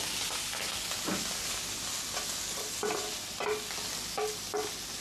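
Squid sizzling in oil in a non-stick frying pan over a high gas flame, with a wooden spatula scraping and knocking against the pan as it is stirred. The knocks come several times in the second half.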